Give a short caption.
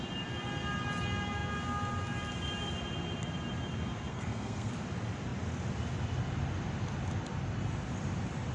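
Steady low droning background noise in a large, reverberant church interior.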